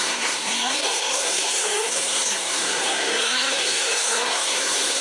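Several radio-controlled racing buggies' small nitro engines revving up and down over one another, their pitches rising and falling constantly.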